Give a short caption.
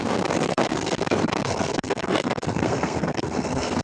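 1934 Blackpool boat tram moving along the rails: a loud, steady rush of wind on the microphone over the car's running noise, with frequent small clicks and knocks.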